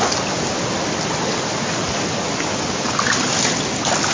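River water flowing steadily, with a few faint clicks in the last couple of seconds.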